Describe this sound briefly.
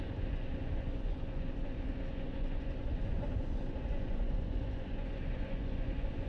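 Wind buffeting an action camera's microphone on an e-bike cruising at about 25 mph, a steady rumble with a faint even hum underneath.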